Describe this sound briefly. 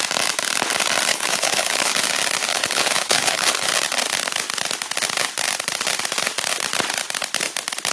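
Ground fountain firework spraying sparks: a dense, continuous crackle of rapid sharp pops over a high hissing rush.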